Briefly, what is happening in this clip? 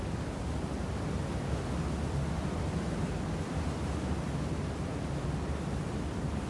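Seawash churning behind the stern of a cross-channel ferry under way: a steady rushing wash of water with a strong low rumble beneath it.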